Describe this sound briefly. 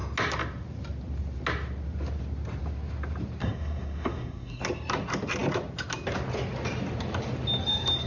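Scattered light clicks and taps of small plastic and metal parts as the bobbin and hook area of a Janome 2212 mechanical sewing machine is brushed out, wiped with a rag and handled.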